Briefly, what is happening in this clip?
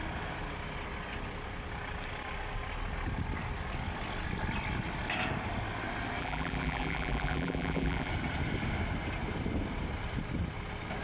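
Tipper truck's diesel engine running while its raised dump body empties a load of gravel, a steady pouring hiss over the engine.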